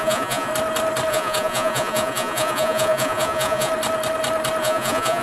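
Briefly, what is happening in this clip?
Electric domestic sewing machine stitching a straight seam through tulle net: a few soft clicks.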